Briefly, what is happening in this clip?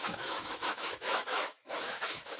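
Fingers scratching and rubbing a sheet of cardboard held close to the microphone, a dense, rapid, scratchy rustle.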